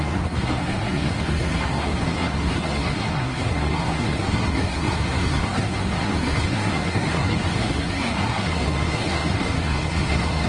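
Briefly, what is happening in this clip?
Jet engines of Boeing 737 airliners running at low taxi power: a steady rumbling noise with a thin, high, steady whine.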